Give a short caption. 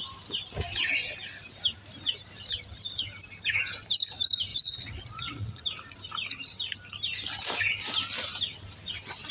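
Birds chirping and calling over a steady high-pitched background drone.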